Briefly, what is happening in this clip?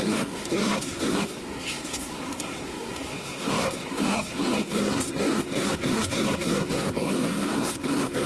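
Vacuum cleaner running with its crevice tool sucking dust out of a vacuum's filters: a steady motor whine over the rush of air.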